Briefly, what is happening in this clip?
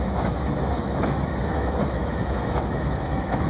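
Diesel freight locomotives rolling past, their wheels clicking and knocking irregularly on the rails over a steady low engine rumble.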